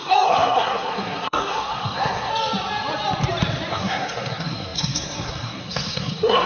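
Amateur basketball game on a hardwood gym court: players' voices calling out over scattered sharp thuds of the ball bouncing. Near the end a steady high tone comes in.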